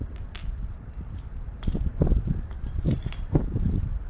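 Broken steel connecting-rod pieces being handled on a concrete floor: a few sharp metallic clinks and duller knocks over a low steady rumble.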